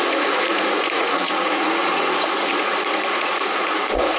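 Screwdriver driving small screws into a black plastic adaptor case, with scattered sharp clicks and ticks and a louder knock about four seconds in.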